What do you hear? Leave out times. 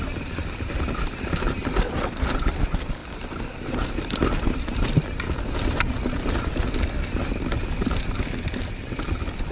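Mountain bike rolling along dry, leaf-covered dirt singletrack: tyre noise over leaves and dirt with frequent short rattles and knocks from the bike over roots and bumps, over a steady low rumble.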